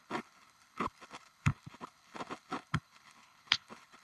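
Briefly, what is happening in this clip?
Rainbow silicone pop-it fidget toy being pressed bubble by bubble with a finger.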